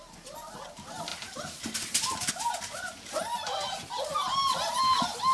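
German Shepherd puppies whining and squealing: many short cries that rise and fall in pitch, several a second and overlapping, growing steadily louder, with scattered light clicks.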